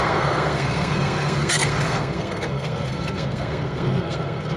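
Running noise inside a city bus: a steady low engine drone with a hiss that fades out about two seconds in, and one short sharp hiss just before that.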